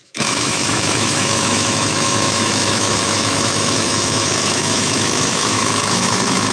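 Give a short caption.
Catpower 4226 cordless impact wrench driving long wood screws into a pine log.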